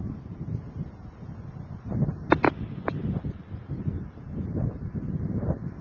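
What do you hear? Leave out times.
Low, steady rumbling roar, the distant sound of the Space Shuttle's rocket motors during ascent.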